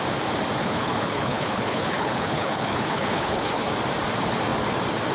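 Steady rush of creek water flowing over rocks.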